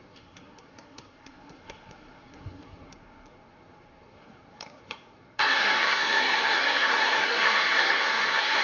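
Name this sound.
coffee grinder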